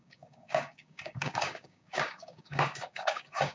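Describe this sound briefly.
A small cardboard trading-card box being picked up and opened by hand.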